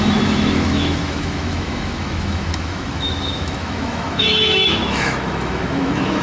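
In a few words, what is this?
crow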